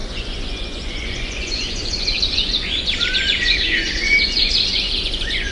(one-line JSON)
{"title": "Bišar, Slovakia - Nature reserve Bišar, Slovakia: Morning Birds and Roe Deer", "date": "2018-05-20 05:17:00", "description": "Bišar is a nature reserve in eastern Slovakia located in hills near Tichý Potok village. It is protected for its mountain meadows with specific flora. It is also free from man-made noise. Surrounding forests are interesting for their wildlife. This is part of a dawn chorus recording with roe deer going by.", "latitude": "49.11", "longitude": "20.80", "altitude": "901", "timezone": "Europe/Bratislava"}